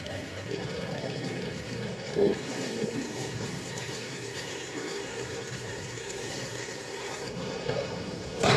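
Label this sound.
stirring food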